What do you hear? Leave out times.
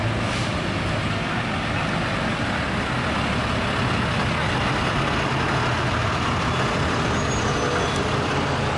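Fire trucks rolling slowly past with their engines running.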